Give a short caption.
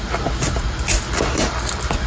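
Fingernails picking and scratching at the packing tape on a cardboard shipping box: a few faint, scattered scratches and small tearing sounds.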